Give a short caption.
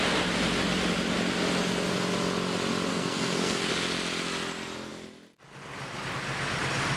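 Steady rumble of a passing train with a diesel locomotive's engine drone.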